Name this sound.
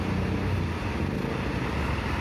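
bus engine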